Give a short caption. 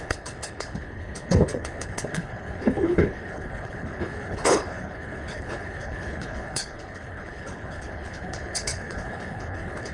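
Gas hob burner's spark igniter clicking in quick runs of ticks until the burner lights.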